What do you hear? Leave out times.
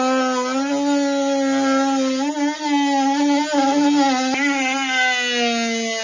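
DeWalt cordless oscillating multi-tool buzzing steadily as its blade cuts through the boat's deck floor.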